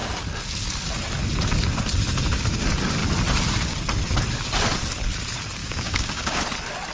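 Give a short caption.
Mountain bike descending a wet, muddy dirt trail: tyres crackling and hissing through mud and leaves, with short rattles and knocks from the bike over bumps and a low rumble underneath.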